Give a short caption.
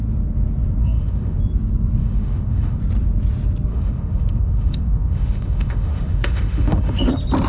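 Wind buffeting the microphone as a steady low rumble.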